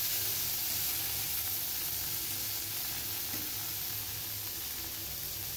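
Small dried fish (shutki) frying in oil in an iron wok: a steady sizzling hiss with a low hum underneath.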